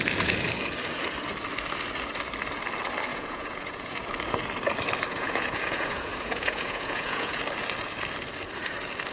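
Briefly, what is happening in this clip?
Mountain bike tyres rolling fast over a gravel road.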